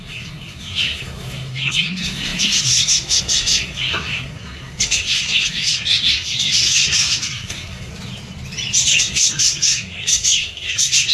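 A flock of budgerigars chattering with rapid, overlapping chirps, in waves that swell and ease, with wings flapping among them. A steady low hum runs underneath.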